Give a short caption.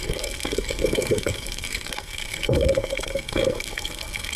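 Underwater on a coral reef: scuba exhaust bubbles gurgle in several bubbly bursts.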